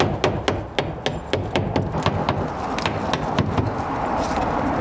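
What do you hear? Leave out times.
Claw hammer driving 2-inch galvanized ring-shank nails through an Owens Corning InFlow roof intake vent into the deck.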